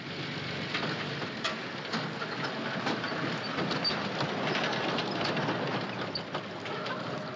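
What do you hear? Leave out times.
Lorry running.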